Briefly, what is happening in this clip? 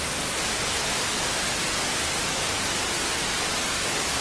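Steady radio receiver static hiss from an SDR tuned to the ArcCube-01 cubesat's 437.6 MHz telemetry downlink.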